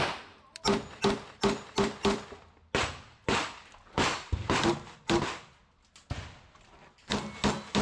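Beretta pistol fired rapidly: a long run of shots in pairs and short strings about a third of a second apart, with brief pauses between strings and a longer pause about five and a half seconds in.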